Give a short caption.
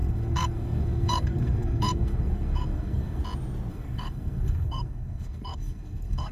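Car interior while driving, with a steady low engine and road rumble.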